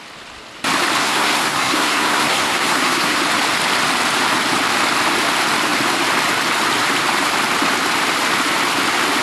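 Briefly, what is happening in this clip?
A small hill stream running over rocks.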